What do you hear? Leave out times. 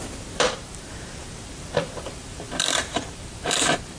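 Metal bolts and hand tools clicking and clinking against a lawn mower deck's spindle housing as the bolts are threaded in by hand, about a dozen short separate clicks at irregular intervals.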